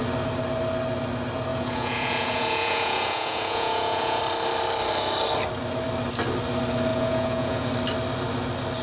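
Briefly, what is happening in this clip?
Wood lathe running with a steady hum and whine while a hand-held turning chisel cuts the face of a spinning wooden top body.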